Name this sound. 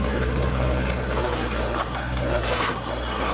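mini excavator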